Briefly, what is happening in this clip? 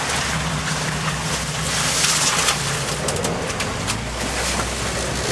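Sport-fishing boat's engines running steadily under loud rushing and splashing of churned water at the stern, with wind buffeting the microphone.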